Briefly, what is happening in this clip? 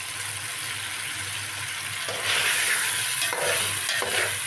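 Chicken with ginger-garlic paste, green chilli and tomatoes sizzling in a steel pot over a gas flame.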